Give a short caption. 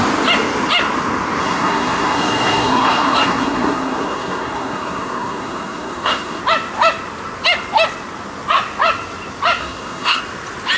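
Small dog barking in high, sharp yaps.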